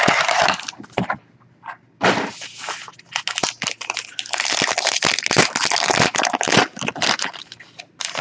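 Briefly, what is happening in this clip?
Foil wrappers of Panini Unparalleled football card packs being torn open and crumpled, crackling in three long bunches with short pauses between.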